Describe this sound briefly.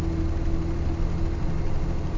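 Truck engine running steadily at highway speed, heard from inside the cab as a loud, constant low rumble mixed with road noise.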